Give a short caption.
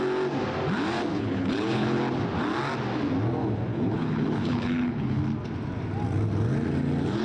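Monster truck engine running low and steady.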